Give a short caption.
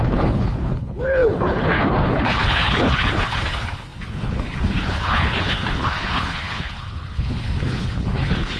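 Wind rushing over the microphone of a skier moving downhill, with skis scraping and hissing over packed, uneven snow.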